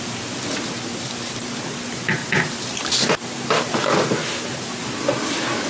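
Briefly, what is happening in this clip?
Paper and a clear stamp being handled: scattered light taps and brief rustles over quiet room tone.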